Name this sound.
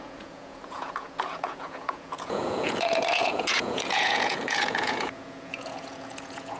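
pouring liquid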